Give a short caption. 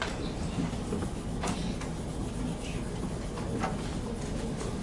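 Classroom room noise: scattered light clicks and knocks with brief rubbing and rustling of paper as students color their charts at the tables.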